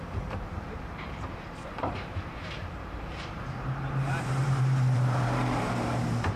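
Knocks and taps of wooden parts as a wall bed's footboard is worked onto its pins and pushed up, with a sharper knock about one and a half seconds in and another near the end. A steady low drone builds about three and a half seconds in and fades out shortly before the end.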